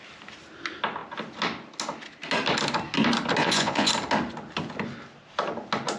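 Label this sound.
ratchet wrench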